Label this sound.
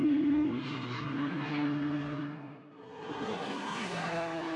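race car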